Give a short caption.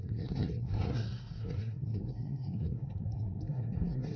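Steady low rumble of engine and tyre road noise heard inside a car's cabin while it drives along the road.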